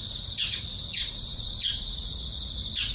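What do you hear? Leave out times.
Insects buzzing steadily at a high pitch.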